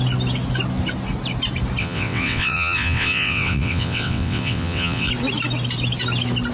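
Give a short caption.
Many rapid, high-pitched peeping and squeaking calls from young animals, in clusters.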